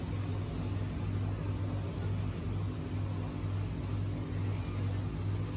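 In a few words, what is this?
boat engine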